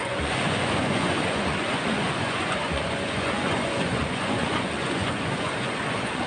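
Waves breaking on a beach: a loud, steady rushing noise that swells about half a second in.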